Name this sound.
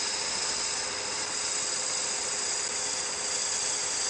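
wood lathe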